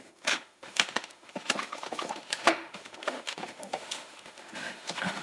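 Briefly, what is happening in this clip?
Clear plastic packaging tray being worked out of a cardboard box by hand: irregular scraping and rustling with many sharp clicks of plastic against cardboard.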